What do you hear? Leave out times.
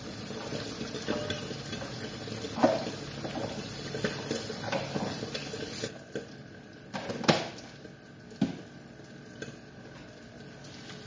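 Kitchen work at a stove.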